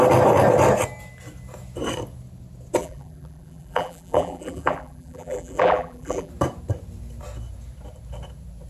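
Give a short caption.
Gyokucho Razor ryoba Japanese pull saw cutting through a wooden board by hand. A couple of short bursts of strokes come first.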